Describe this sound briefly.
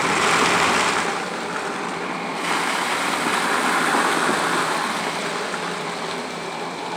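Shark vacuum cleaner switched on and running over carpet, sucking up debris.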